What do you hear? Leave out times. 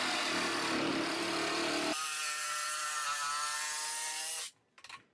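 Ridgid Gen5X cordless reciprocating saw with a carbide-tipped nail-embedded-wood blade cutting through thick plywood.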